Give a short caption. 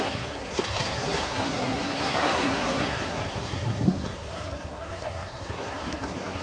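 Small Gulf of Mexico waves washing up a sandy shore.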